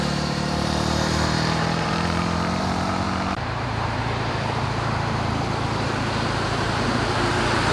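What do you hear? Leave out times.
Motorcycles taking a hairpin bend one after another, each engine rising in pitch as it accelerates out of the turn.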